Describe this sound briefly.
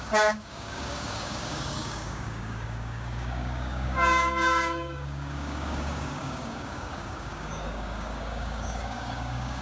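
Diesel semi trucks running as they pull through an intersection.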